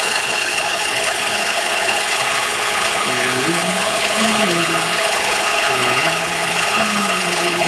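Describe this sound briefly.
CNC-converted milling machine running loudly, its spindle and cutter engraving a circuit-trace pattern into a wooden board: a dense grinding noise with a steady high whine.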